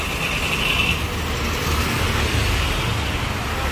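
Road traffic passing, with a bus going by: a steady rumble of engines and tyres. A thin high whine sounds for about the first second.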